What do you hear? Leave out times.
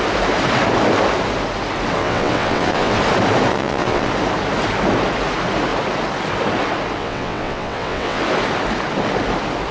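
Calm sea wash.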